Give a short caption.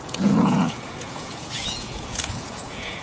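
Dachshund puppies making short, high squeaks and yips.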